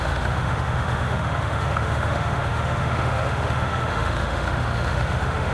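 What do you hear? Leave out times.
Fiat 513R tractor engine running steadily while pulling a six-furrow plough through a field.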